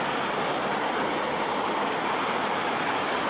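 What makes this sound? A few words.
ambient noise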